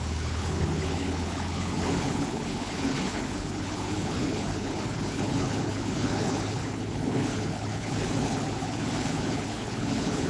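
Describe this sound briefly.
Tractor-driven wood crusher (sawdust-making machine) running under load, its rotor grinding hand-fed waste wood into sawdust over the steady drone of the tractor engine. The din is loud and continuous, with irregular crunches as pieces of wood go in.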